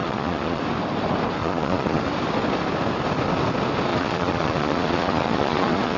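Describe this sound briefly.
Yamaha MT-15 motorcycle's single-cylinder engine pulling at speed in top gears, mixed with heavy wind rush on the camera microphone.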